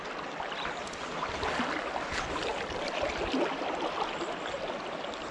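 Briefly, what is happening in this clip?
Steady rush and gurgle of river current flowing around a wading angler.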